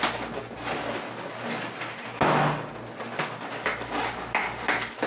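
Latex twisting balloons (260s) being twisted and handled: a run of short rubbing and knocking sounds, with one louder knock about two and a half seconds in.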